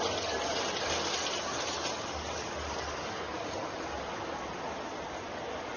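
A long train of nested metal luggage trolleys pushed across a hard floor, rolling with a steady rattle, louder over the first two seconds and then easing.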